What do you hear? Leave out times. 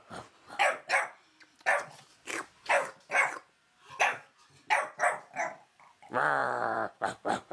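Staffordshire Bull Terrier puppy barking in play.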